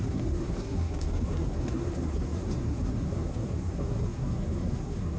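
Steady engine and road noise of a car being driven, heard from inside the cabin.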